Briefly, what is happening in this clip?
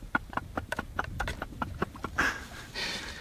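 Rapid light clicks and ticks as an arrow is handled at a compound bow's quiver.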